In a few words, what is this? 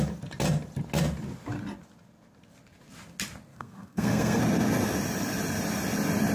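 kerosene stove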